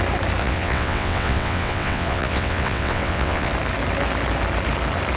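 Steady rain falling on wet pavement, a dense patter of fine drops.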